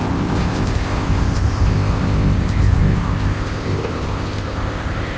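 Steady outdoor street noise: a low traffic rumble under an even hiss, a little louder about halfway through.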